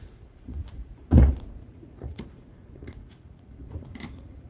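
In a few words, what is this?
footsteps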